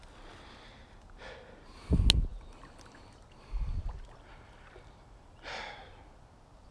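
Handling bumps close to a body-worn camera's microphone: a low thump with a sharp click about one and a half seconds in and a second thump about three and a half seconds in. A couple of breaths close to the mic, over faint steady background.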